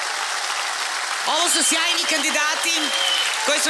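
Studio audience applauding, with a woman's voice starting to speak over the applause about one and a half seconds in.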